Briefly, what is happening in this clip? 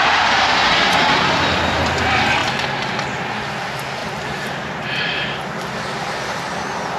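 A passing vehicle.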